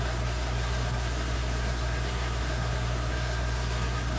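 Steady hiss with a low electrical hum and its overtones, and no speech: the noise floor of the call's audio line.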